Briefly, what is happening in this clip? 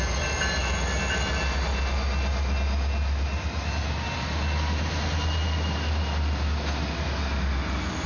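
A pair of BNSF diesel locomotives running light through a rail yard.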